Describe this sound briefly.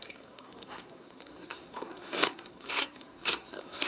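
Close-miked eating sounds.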